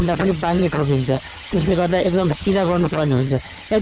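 A person's voice in loud phrases with a few short pauses; no drill is heard running.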